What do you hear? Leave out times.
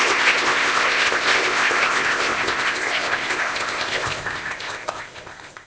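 A lecture-hall audience applauding steadily.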